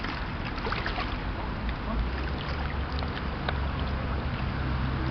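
Riverside ambience: wind and water moving against the shore, with scattered small clicks. A low steady hum comes in about two seconds in.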